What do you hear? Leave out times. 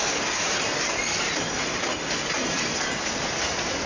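Freight train of stone hopper cars rolling past close by, steel wheels clacking over the rail joints in a steady, irregular clatter.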